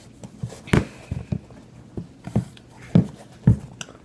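Handling noise from a sneaker being turned over in the hands close to the microphone: soft rustling with scattered sharp knocks and clicks, the loudest about a second in and two more a little after three seconds in.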